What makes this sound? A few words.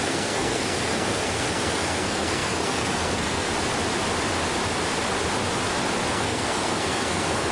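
ferry wake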